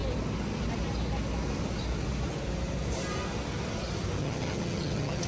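City street ambience: road traffic running as a steady low rumble, with indistinct voices.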